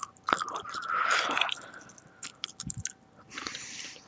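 Close-miked gum chewing: irregular wet smacks and clicks from the lips and teeth.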